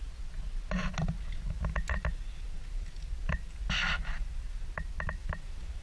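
Scattered sharp clicks and knocks with a short rustle about three and a half seconds in: a Fiat Bravo's rear door being opened and the camera being handled around the rear seats, over a steady low rumble.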